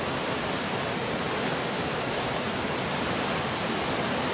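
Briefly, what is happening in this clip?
Waterfall and rocky river rapids running: a steady, unbroken rush of water.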